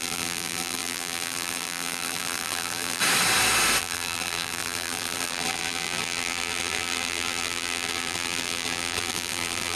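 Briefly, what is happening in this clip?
Sawmill saw running and cutting meranti boards: a steady whine over the noise of the blade in the wood, at an even loudness throughout.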